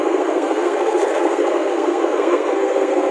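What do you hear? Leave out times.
Diesel engines of a JCB 3DX backhoe loader at work and of a tractor idling, running steadily, with the rattle of the machinery and a few sharp metallic knocks from the working arm and bucket.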